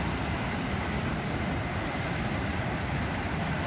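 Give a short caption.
Muddy floodwater gushing out of a storm-drain outfall and cascading down a concrete spillway: a loud, steady rush of water, swollen by a heavy thunderstorm downpour.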